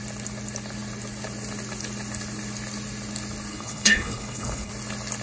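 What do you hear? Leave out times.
Breaded chicken pieces frying in oil in an enameled cast-iron pot: a steady, gentle sizzle and bubbling at medium heat, with the oil not spattering.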